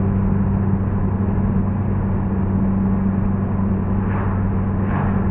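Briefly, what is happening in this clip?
Honda Civic Si's K20Z3 2.0-litre four-cylinder engine cruising at a steady highway speed, heard from inside the cabin as a steady low drone over tyre and road noise.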